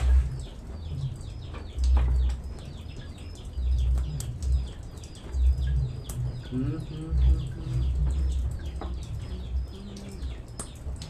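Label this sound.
ambience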